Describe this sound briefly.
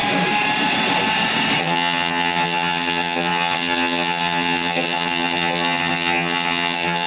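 An electric motor on power equipment runs steadily with a high whine.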